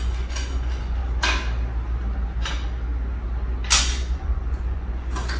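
Hands loosening wing nuts and handling plastic hose and valve fittings on a ventilator's bellows canister: about five short creaks and clunks, the loudest about three and a half seconds in, over a steady low hum.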